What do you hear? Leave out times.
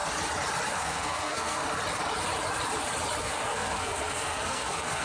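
Steady rush of water cascading over rock ledges and into pools at a waterfall.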